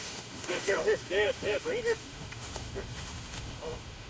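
A person's voice calling to a dog in a quick run of short, rising-and-falling syllables for about two seconds, then quieter.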